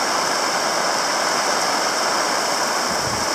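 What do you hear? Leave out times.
Steady hiss of rain falling, with wind. A couple of brief low thumps from wind on the microphone come late on.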